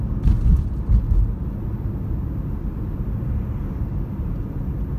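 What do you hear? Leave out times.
Steady low rumble of tyre and engine noise heard inside a moving car's cabin.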